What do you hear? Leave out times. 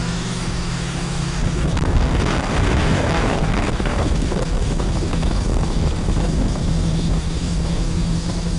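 Four RCX H2214 950KV brushless motors driving 10x4.5 propellers on a quadcopter, heard from its onboard camera in flight: a loud, steady buzzing hum whose pitch shifts with throttle, with a faint high whine above it. Several times the hum swells with a rush of air noise.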